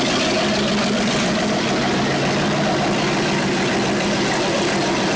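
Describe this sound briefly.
Engines of several demolition derby cars running at low speed as they roll slowly past, loud and steady throughout.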